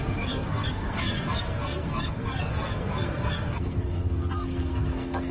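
Seagulls calling over and over, about two calls a second, over a low rumble of wind and surf. The calls stop about three and a half seconds in, and a steady low hum takes over.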